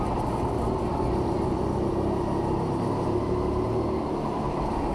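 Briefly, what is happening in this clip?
Go-kart engine running hard without a break, its pitch rising and falling as it speeds up and slows down.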